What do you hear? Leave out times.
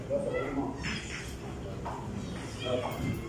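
Indistinct voices in a large room: several short calls that rise and fall in pitch over steady background noise.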